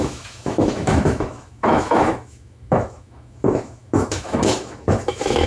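Kitchen handling noises: a run of a dozen or so short knocks and clatters as a glass dish and the refrigerator door are handled.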